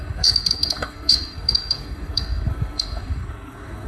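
About a dozen sharp, irregular clicks from the rotary encoder on a DIY spot welder's controller as it is turned to change the motor speed setting. The clicks come in quick runs, then thin out and stop about three seconds in.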